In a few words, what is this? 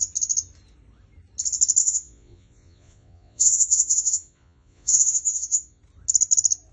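flowerpecker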